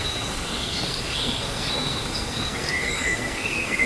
Freidrichsbrunnen - Morgenstimmung am Bachlauf
Leises Murmeln des Baches, Vogelstimmen